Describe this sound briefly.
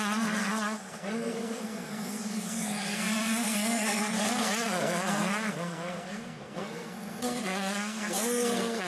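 Several 85cc two-stroke motocross bikes racing past, their engines revving up and down in quick rising glides, loudness swelling and fading as the bikes pass.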